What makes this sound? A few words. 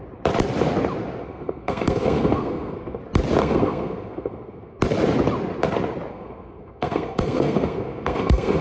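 firework cake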